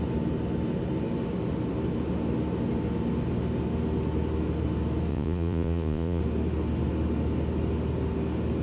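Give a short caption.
Trane rooftop air-conditioning unit running with its compressor on, a steady hum that holds level throughout.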